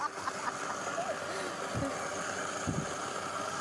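Countertop blender running steadily, blending a thick oat-and-banana pancake batter, with faint voices beneath.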